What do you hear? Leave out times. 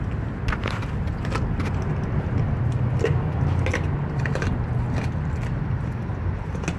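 Blue Bay Shepherd crunching and gnawing a frozen raw tilapia: irregular sharp cracks as its teeth break the frozen fish.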